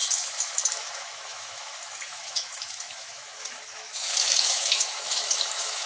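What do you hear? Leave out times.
Cabbage Manchurian balls deep-frying in hot oil in a wok.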